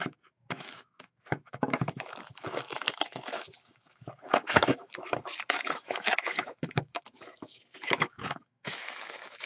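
Trading card pack wrappers being torn open and crinkled, with cards and packaging handled close to the microphone: a busy, irregular run of rips, crackles and clicks, with longer tearing rasps about four and a half seconds in and again near the end.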